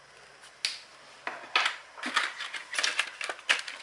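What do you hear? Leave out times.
Stationery and paper being handled on a journal page. A few scattered clicks.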